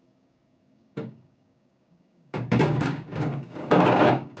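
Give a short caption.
White plastic freezer drawer handled and slid back into the bottom of an upright freezer.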